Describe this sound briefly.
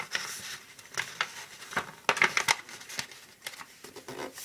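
A sheet of paper being handled and folded: on-and-off rustling and crinkling.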